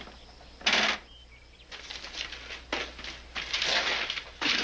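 Handling noises: a short sharp knock about a second in, then repeated bursts of rustling and scuffing.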